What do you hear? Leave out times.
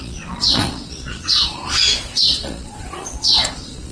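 Parakeets chirping.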